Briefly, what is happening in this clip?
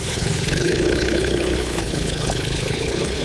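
Small ATV engine running steadily as the quad rides a dirt trail.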